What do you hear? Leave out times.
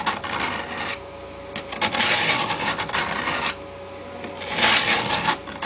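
Folding knife blade being sharpened on the coarse 200-micron face of a diamond sharpening stone.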